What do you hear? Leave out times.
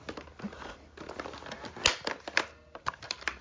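Rustling and handling noise from a handheld phone and a person moving about, with scattered light clicks.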